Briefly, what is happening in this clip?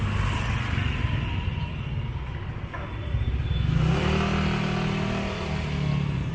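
Street traffic: motor vehicle engines running close by.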